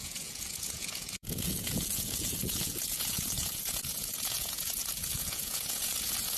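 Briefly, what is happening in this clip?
Dry grass and brush burning in a wildfire.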